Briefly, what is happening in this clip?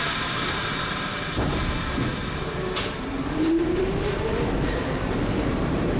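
A New York City subway train pulling out and speeding up.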